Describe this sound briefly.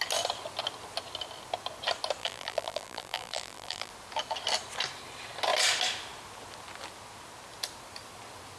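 Irregular metallic clicks and clacks of a Barrett .50 BMG rifle being handled and readied to fire.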